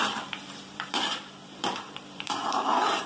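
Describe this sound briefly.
Metal perforated skimmer scraping and clinking against a metal kadai while fried masala peanuts are lifted out of hot oil.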